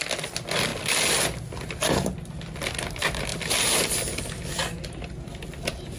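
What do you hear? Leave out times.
A metal scoop scraping into a heap of detergent washing powder and the powder pouring into a plastic-lined bag: several short swishes and crinkles over a low steady hum.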